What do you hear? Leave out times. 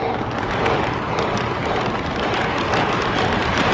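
Lionel model train cars rolling past close by on three-rail track.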